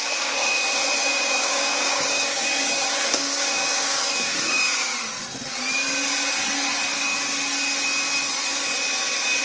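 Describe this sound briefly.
Makita CL140FD cordless vacuum cleaner running with a steady high-pitched motor whine and rush of air. It is switched off and on again several times, its whine dying away as it stops and rising as it restarts.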